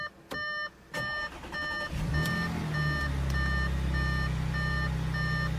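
The Audi S5's dashboard warning chime beeps steadily, about twice a second. About one and a half seconds in, the engine starts and settles into a steady idle under the continuing chimes.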